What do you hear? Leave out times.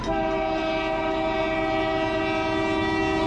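Freight locomotive's multi-chime air horn sounding the grade-crossing signal: two long blasts, a short one and a final long one that sags slightly in pitch as it passes. After the horn stops, the rumble of the locomotives and double-stack intermodal cars rolling by grows louder.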